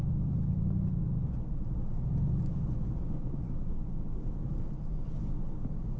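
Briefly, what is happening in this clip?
Steady low rumble of road and engine noise inside a car cabin moving at highway speed.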